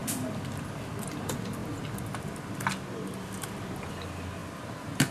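Eel fillets being threaded onto long metal skewers on a wooden board: soft squishing with scattered sharp clicks and taps of the skewers, the loudest knock about five seconds in, over a steady low hum.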